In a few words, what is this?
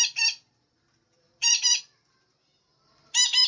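parrot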